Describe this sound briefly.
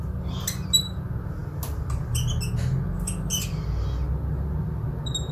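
Small irregular metallic clicks and ticks of a Rotor pick lockpicking tool working inside a Cisa Astral cylinder as the pins are tested one by one for binding, over a steady low hum.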